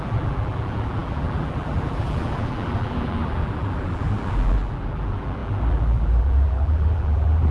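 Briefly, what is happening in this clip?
Car driving through city traffic.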